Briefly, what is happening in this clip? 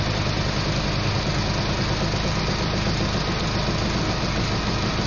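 Gas engine of a hydraulic log splitter running steadily under load as the ram pushes a white oak round through the wedge.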